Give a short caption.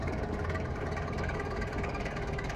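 Diesel engine of a Soviet T-100 crawler bulldozer running steadily at low revs.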